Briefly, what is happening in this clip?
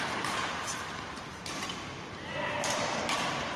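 Badminton rackets striking a shuttlecock during a rally: a handful of sharp, echoing hits.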